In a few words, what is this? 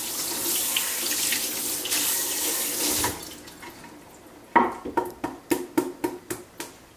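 water tap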